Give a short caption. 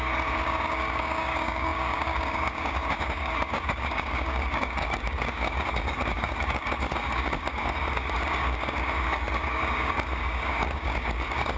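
Race jet boat's engine running flat out at a steady pitch, heard from inside the open cockpit at speed with heavy wind rumble on the microphone.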